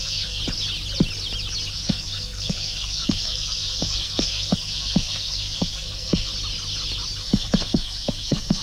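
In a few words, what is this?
hooves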